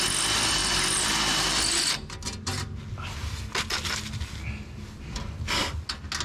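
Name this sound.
drill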